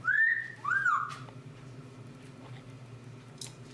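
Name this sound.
parrot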